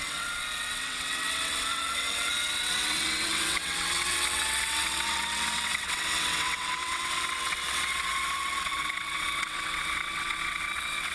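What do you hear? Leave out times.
Porsche 911 GT3 Cup race car's naturally aspirated flat-six engine at speed, heard from inside the stripped cockpit.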